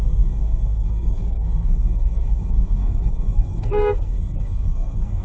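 One short car-horn toot about three and a half seconds in, over the steady low rumble of road and engine noise inside a moving car.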